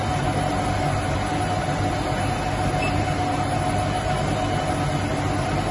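A steady, unchanging drone: even hiss with a constant mid-pitched tone and a low hum, with no bangs or other distinct events.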